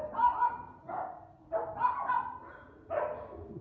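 Young Labrador retriever puppies barking and yelping in high-pitched voices, in three bouts: at the start, just before two seconds in, and about three seconds in.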